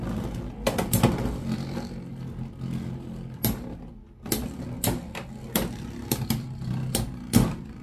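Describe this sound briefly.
Two Beyblade X spinning tops whirring in a plastic stadium, a steady drone broken by many sharp clacks as they collide with each other and the stadium walls.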